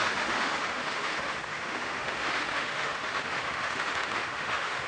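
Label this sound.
car road noise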